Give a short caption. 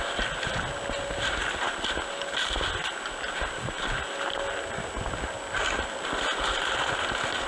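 Footsteps through snow and dry cattail stalks: an uneven run of crunches and crackles as the stems brush and snap.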